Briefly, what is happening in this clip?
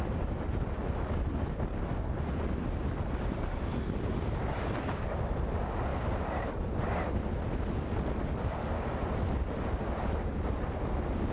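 Heavy wind buffeting on the microphone over a motorcycle's running engine, riding at speed in traffic.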